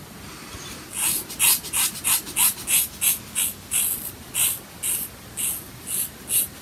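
Scissors snipping through a lock of hair: a run of about sixteen quick, crisp cuts, roughly three a second, starting about half a second in and stopping near the end.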